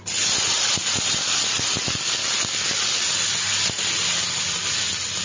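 Chopped cluster beans dropped into hot oil in a kadhai: a loud sizzle starts suddenly about a quarter second in and runs on steadily, with scattered crackling pops.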